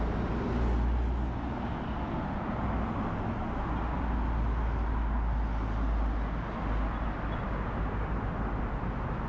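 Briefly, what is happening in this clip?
Wind rushing over the microphone while cycling, mixed with road traffic.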